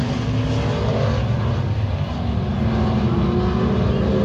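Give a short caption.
Several IMCA stock cars' V8 engines racing, loud and continuous, their pitch rising and falling as the drivers get on and off the throttle around the track.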